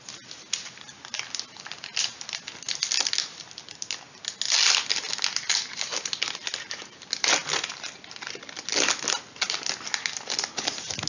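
A foil Pokémon booster pack wrapper being torn open and crinkled by hand: a long run of irregular crackles, with one sharp rip about four and a half seconds in that is the loudest moment.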